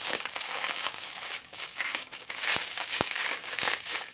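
Plastic wrapping crinkling and crackling in irregular bursts as it is handled and pulled off a beer can.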